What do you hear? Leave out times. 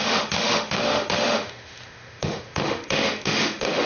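Hammer driving the nails of a wooden carpet tack strip into the subfloor.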